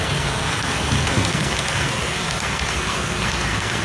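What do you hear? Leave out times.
HO-scale model trains running on the layout: a steady whirr of small electric motors and wheels rolling on the rails.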